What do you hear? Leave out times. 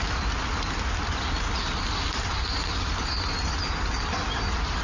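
Outdoor ambience: a steady hiss with a low rumble, with birds chirping high now and then.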